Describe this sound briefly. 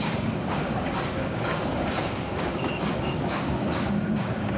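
Wooden narrow-gauge railway coaches rolling past close by. Their wheels click in a steady, even rhythm over the rail joints above a continuous low rumble.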